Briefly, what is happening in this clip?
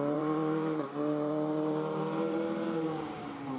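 Citroën C2 rally car's engine worked hard, its revs climbing and dropping again and again with gear changes and lifts off the throttle.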